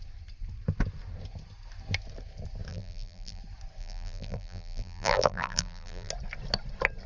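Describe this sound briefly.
Water sloshing and gurgling around a camera held at and just under the surface.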